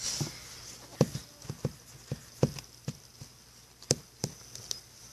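Irregular light clicks and taps, about a dozen over several seconds, from small plastic toy horses and their tack being handled.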